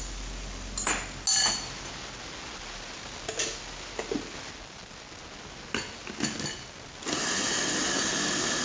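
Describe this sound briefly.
A few sharp clicks and clinks.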